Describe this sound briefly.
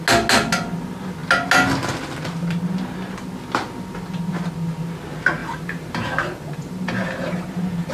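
A spoon stirring molokhia in an enamel pot, clinking and scraping against the pot's side.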